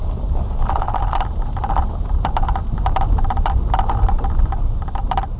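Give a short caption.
A fishing boat and its trailer towed over a gravel road: a steady low rumble of road noise, with frequent irregular rattles and clanks as the boat and trailer jolt over the bumps.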